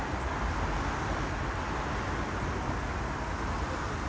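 Steady city street traffic: a constant low rumble of passing cars with no single vehicle standing out.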